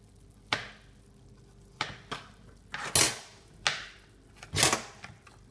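Irregular sharp knocks and clatters in a sink holding live crawfish, about eight of them, the loudest near the middle and about five seconds in.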